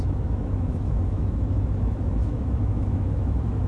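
A passenger van driving along a highway, heard from inside the cabin: a steady low rumble of engine and road noise.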